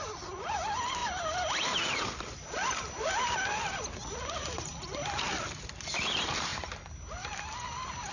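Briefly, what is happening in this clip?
Axial SCX10 RC crawlers' electric motors and gear drivetrains whining as they climb, the pitch rising and falling with the throttle. Knocks and scrapes of tyres and chassis on rocks, roots and leaves.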